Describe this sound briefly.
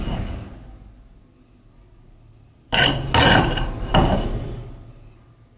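A metal serving spoon clinking and scraping against steel cookware and dishes as food is served out. It comes in four short bursts of clatter with ringing, separated by near-silent gaps.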